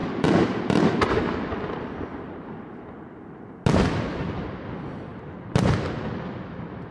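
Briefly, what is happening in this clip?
Aerial fireworks shells bursting one after another in a professional display, sometimes in quick clusters.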